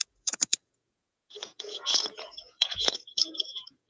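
Phone-line handling noise as a caller plugs headphones into his phone: a quick run of sharp clicks, then a couple of seconds of muffled rustling and scraping with faint whispery sounds.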